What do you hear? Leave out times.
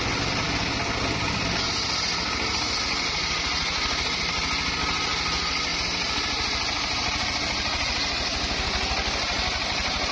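Homemade belt-driven bench circular saw running steadily while its blade rips a log lengthwise, the motor's steady drone mixed with the hiss of the blade cutting through the wood.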